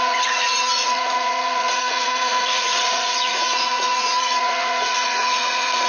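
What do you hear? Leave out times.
Pine bed slats being handled and laid in a wooden frame: irregular wooden knocks, clatters and rubbing as boards are set down and shifted. A steady humming tone continues underneath.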